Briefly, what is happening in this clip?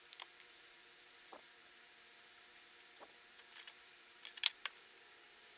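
Scattered light clicks and taps of hand tools on a workbench while a short length of square steel tube is measured with a tape measure and marked with a plastic speed square and marker.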